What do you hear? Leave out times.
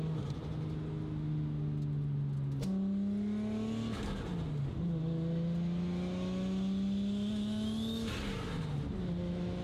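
Toyota Supra MK4's turbocharged 2JZ straight-six pulling hard through the gears.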